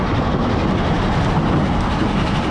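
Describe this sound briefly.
Steady wind rumble buffeting the microphone of a camera carried on a moving bicycle, with road noise from the ride underneath.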